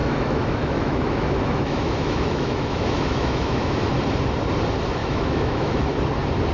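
Container ship passing close: a steady low rumble with water rushing at its bow wave, and some wind on the microphone.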